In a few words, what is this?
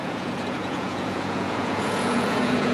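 engine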